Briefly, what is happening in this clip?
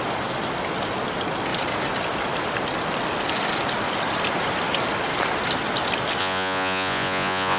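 Small waterfall splashing and trickling over rocks, a steady hiss of falling water.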